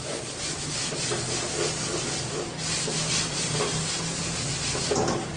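Felt duster wiping marker writing off a whiteboard: a steady hiss of rubbing strokes that swells and fades.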